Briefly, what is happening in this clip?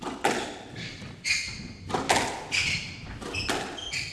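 A fast squash rally.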